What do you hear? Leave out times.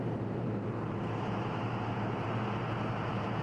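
An engine running steadily at idle close by, a constant low hum with a noisy wash above it.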